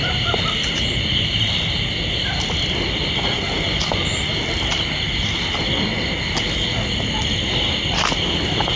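Steady chorus of night insects, a continuous high-pitched trill, with a few faint ticks and one sharp snap about eight seconds in.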